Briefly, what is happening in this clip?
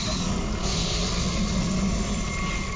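Ominous background-score drone: a low rumble that swells and fades several times, with a steady hiss above it.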